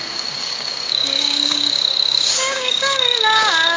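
Steady high-pitched insect trill in three stretches, each a little lower in pitch than the one before. Near the end a louder pitched, voice-like note slides downward.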